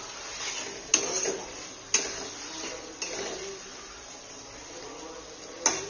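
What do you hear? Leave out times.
Wooden spatula stirring a thick chicken liver and gizzard curry in a metal kadai, scraping through the gravy and knocking against the pan in scattered sharp taps.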